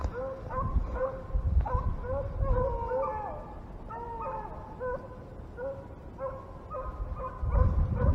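Beagles baying while running a rabbit on its scent: a steady string of short, repeated yelps with a few longer drawn-out bay notes about two and a half seconds in. Rustling footsteps through dry grass come up near the end.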